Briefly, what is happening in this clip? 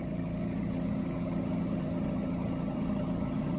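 Small portable inverter generator's engine running steadily with an even drone, under load from an electric mite-treatment vaporizer.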